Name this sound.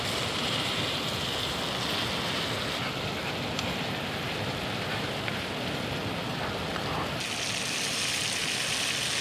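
stream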